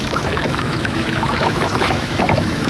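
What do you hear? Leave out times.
Small fishing boat at sea: an engine running steadily at low speed, with water washing against the hull and scattered short knocks and splashes from the hauling.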